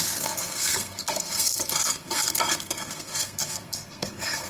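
Washed rice being pushed by hand out of a bowl into a pressure cooker of half-boiled dal: a faint, irregular patter of small clicks as wet grains drop in, thinning out near the end.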